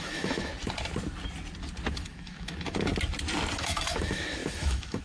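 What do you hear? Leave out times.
Plastic wiring-harness plugs from a factory car radio clicking and rattling as they are handled, in scattered sharp clicks and taps.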